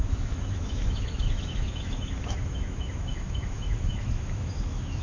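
A bird chirps in a quick run of short high notes, about four a second, with a short falling note near the end, over a steady low outdoor rumble.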